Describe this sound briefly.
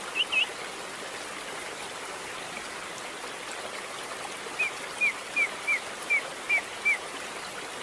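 Canary chick begging with short, high peeps in quick bouts of two to six while it is hand-fed, over a steady hiss.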